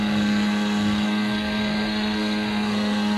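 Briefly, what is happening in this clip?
Electric motor and propeller of a HobbyZone Champ RC plane whining steadily in flight, heard up close from a camera mounted on the plane.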